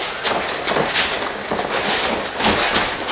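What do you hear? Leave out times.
Grapplers scuffling on a mat: irregular rubbing, scuffs and slaps.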